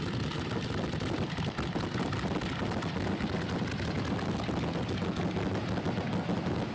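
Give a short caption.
Fireworks finale barrage: aerial shells launching from mortars and bursting in rapid, continuous succession, a loud unbroken rattle of reports with no pause.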